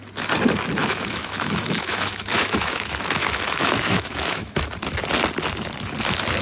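Plastic mailing bag crinkling and crackling as it is handled and pulled open by hand: a continuous rustle with many sharp little snaps.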